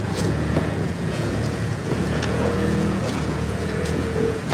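Market-stall background: a steady low rumble with voices talking in the background, and a single sharp knock near the end.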